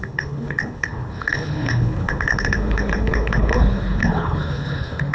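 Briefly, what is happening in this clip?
Key-press clicks of a smartphone's on-screen keyboard as a message is typed and deleted: many short, identical clicks at irregular intervals.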